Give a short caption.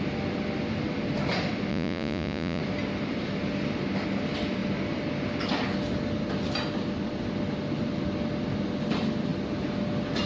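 Steady mechanical room hum with a constant thin tone, broken by a few short clicks.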